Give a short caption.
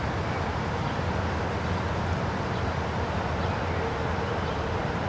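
Steady outdoor background noise: an even low rumble with a hiss over it, with no distinct calls or splashes.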